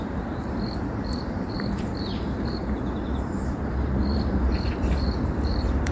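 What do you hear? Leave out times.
A cat chewing dried anchovies.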